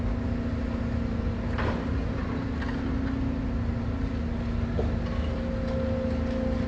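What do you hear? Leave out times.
Volvo demolition excavator's diesel engine and hydraulics running steadily, with a few sharp knocks and cracks from the crusher working concrete rubble.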